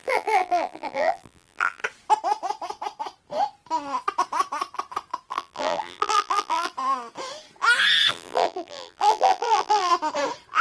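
A baby laughing in a run of short, high-pitched bursts, broken by bits of babbling.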